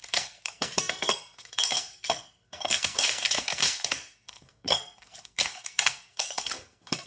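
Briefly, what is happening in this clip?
All-metal Super Stacks sport-stacking cups being stacked up and down in a 3-6-3 sequence: a fast run of metallic clanks and clatters as the cups are set down and slid together, with a bright ringing note from the metal.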